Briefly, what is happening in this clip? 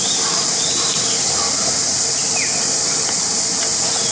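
Steady high-pitched hiss of an insect chorus, with faint short chirps that drop in pitch, scattered a few times through it.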